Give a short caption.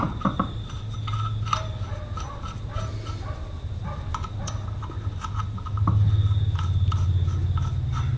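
Scattered metallic clicks and clinks as nuts are spun by hand onto the studs of a new rear sprocket on a Honda CB125E motorcycle's rear wheel hub, over a low steady hum.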